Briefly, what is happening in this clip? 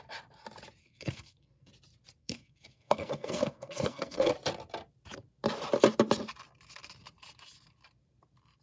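A wireless computer mouse and its USB receiver being handled: irregular bursts of plastic scraping, scratching and clicking, with short pauses between them.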